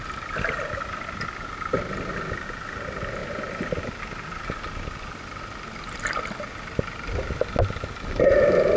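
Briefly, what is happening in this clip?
Underwater sound picked up by a camera.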